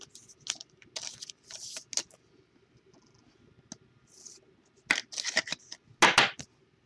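Hands handling trading cards and foil card packs on a table: scattered light clicks, slides and rustles, with a louder cluster of scrapes and crinkles from about five to six and a half seconds in.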